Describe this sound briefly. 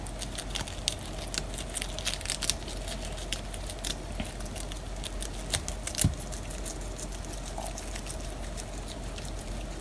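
Guinea pigs, a sow and her pups, munching lettuce and green pepper: a faint, steady scatter of small crisp crunches and rustles, over a faint steady hum.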